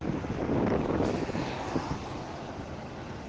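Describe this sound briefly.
Vehicles driving along a road.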